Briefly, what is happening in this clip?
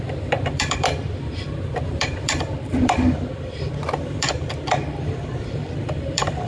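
Metal clinks and clicks of a ring spanner and an open-end spanner working a hex bolt on a water pump's pipe flange, in irregular sharp strikes over a steady low hum.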